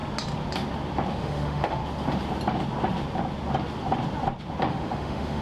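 Ramen shop kitchen at work: a steady low hum with scattered clinks and knocks of utensils and dishes throughout.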